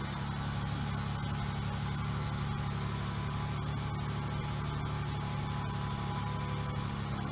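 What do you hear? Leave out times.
Two short car-horn chirps.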